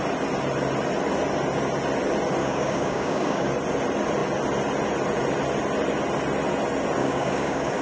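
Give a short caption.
Truck-mounted borewell drilling rig at work: its diesel engine and air compressor run with a loud, steady drone.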